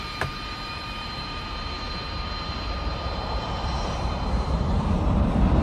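Jet aircraft engine with a steady high whine, joined by a rumble that builds and grows steadily louder over the second half as the aircraft comes closer.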